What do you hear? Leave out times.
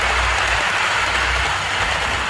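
HO-scale model freight train of tank cars rolling past on the track: a steady rushing of wheels with many fine clicks.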